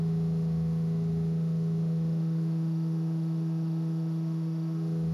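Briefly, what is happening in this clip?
BMW E30's M20B25 2.5-litre straight-six running at steady, raised revs.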